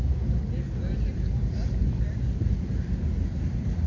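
A steady low rumble of background noise, with faint voices in the distance.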